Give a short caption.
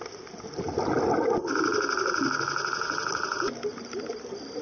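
Scuba diver breathing through a regulator, heard underwater.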